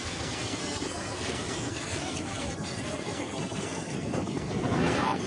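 Water, spray and mud thrown up by an underwater bomb detonation raining down over the position, a dense steady rushing noise that grows louder near the end.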